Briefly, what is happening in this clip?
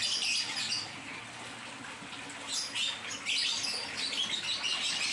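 Water from a paludarium's mossy rock waterfall trickling and splashing steadily into the fish pond below. This falling water is what aerates the pond.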